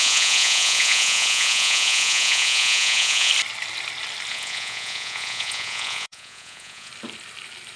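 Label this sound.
frying food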